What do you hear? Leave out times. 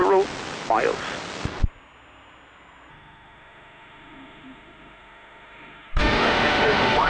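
Air traffic control radio chatter.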